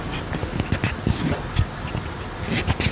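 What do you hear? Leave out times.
Batter drops frying in hot oil in a small steel kadhai: faint crackling and sizzling, with scattered light clicks.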